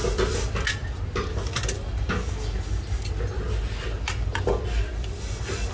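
Pot of fish soup simmering, with small bubbling ticks over a steady low hum. A metal ladle clinks against the pot twice, about one second and four seconds in.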